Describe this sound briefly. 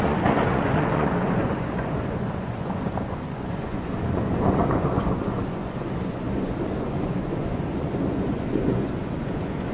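Thunderstorm: steady rain with long, low rolls of thunder.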